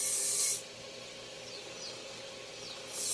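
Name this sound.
grinder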